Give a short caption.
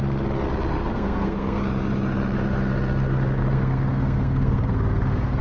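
Helicopter flying low overhead, its rotor and engine drone loud and steady.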